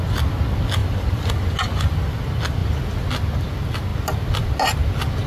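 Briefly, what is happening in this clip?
Close-up mouth sounds of someone chewing crunchy green papaya salad, with scattered sharp crunches and clicks.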